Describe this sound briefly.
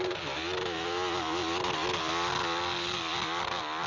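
Dirt bike engine revving hard under load on a steep hill climb, its pitch rising and falling as the throttle is worked.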